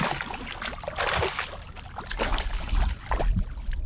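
A hooked smallmouth bass thrashing and splashing at the water's surface beside the boat as it is brought in by hand. There is a big splash at the start and another about a second in, with a low rumble in the second half.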